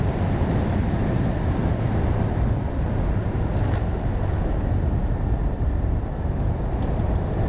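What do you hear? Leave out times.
TVS Raider 125 motorcycle being ridden, its single-cylinder engine running under a steady rush of wind on the microphone.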